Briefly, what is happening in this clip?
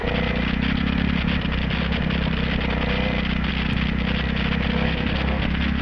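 2007 Kawasaki KX250F's single-cylinder four-stroke engine running while the bike rides a dirt trail, heard from the rider's helmet camera. It holds a steady note.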